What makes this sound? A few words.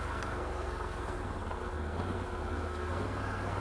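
ATV engine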